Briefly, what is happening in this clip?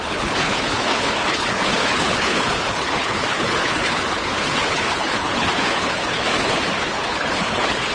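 Steady rush of a fast river current running over rocks and breaking around a boulder.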